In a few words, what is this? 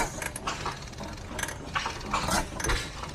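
gas engine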